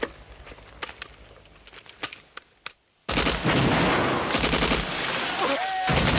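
Film battle soundtrack: a few scattered single gunshots over a fading low rumble, then heavy sustained machine-gun fire breaks out suddenly about three seconds in and keeps going.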